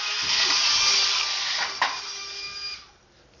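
Electric ducted fan on a pinewood derby car switching on with a click as the start gate drops, then running with a steady high-pitched whine as the car runs down the aluminum track. A sharp knock comes about two seconds in, and the whine fades out near the end.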